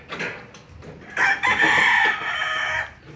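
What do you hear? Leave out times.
Aviation tin snips cutting pre-painted sheet-metal gutter, heard as a few sharp clicks of the blades.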